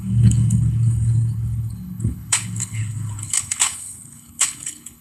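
Toy foam-dart blaster clicking several times as its trigger is worked, sharp single clicks spread through the second half. A low steady hum fades out about three and a half seconds in.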